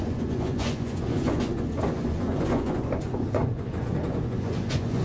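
1972 Kone Asea Graham inclined elevator car travelling along its sloped track: a steady low rumble with frequent irregular rattling knocks and clanks as the car shakes.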